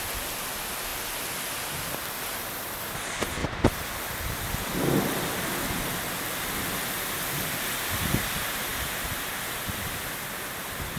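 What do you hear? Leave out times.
Heavy cloudburst rain pouring down in a steady, even hiss.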